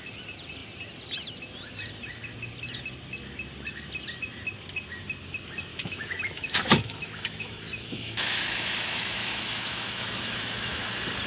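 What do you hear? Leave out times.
Birds chirping over a steady background rush.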